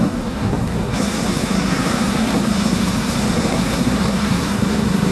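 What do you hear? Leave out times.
Boat engine running steadily, a constant hum.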